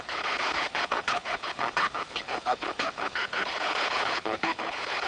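Radio-sweep ghost box (spirit box) scanning through stations: rapid choppy bursts of static with brief broken fragments of voice.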